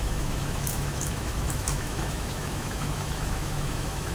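Battered jackfruit fritters deep-frying in hot oil in a wok: a steady sizzling hiss, with a few brief crackles between one and two seconds in.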